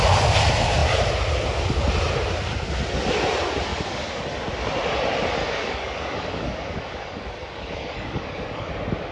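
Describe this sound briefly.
Jet engines of a Vueling Airbus A320-family airliner running at high power as it rolls past on the runway.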